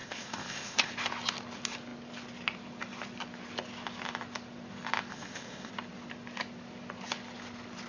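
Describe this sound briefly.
Paper and sticker handling: a sticker book's pages rustling, stickers peeled off their backing sheet and pressed onto planner pages, in scattered soft rustles, scratches and taps over a faint steady hum.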